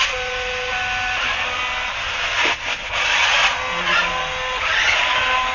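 Small electric drive motors and plastic gears of a remote-control stunt car whining as it drives and turns on a tiled floor. The whine changes pitch and swells in spurts, loudest at the start, around two and a half seconds in and around four and a half seconds in.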